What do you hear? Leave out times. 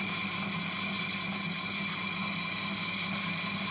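Bandsaw running steadily with a constant hum and high whine, its blade cutting through thick wooden blanks.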